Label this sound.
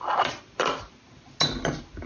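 moka pot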